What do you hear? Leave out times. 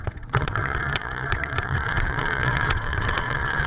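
Mountain bike riding over rough grass, heard from a bike-mounted camera: wind rumbling on the microphone and constant rattling and knocks of the bike and camera mount over the bumps.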